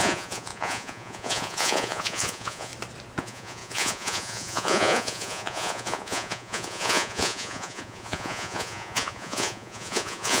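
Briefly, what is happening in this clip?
Thin plastic shrink-wrap being peeled and pulled off a small cardboard box, crinkling and rustling irregularly.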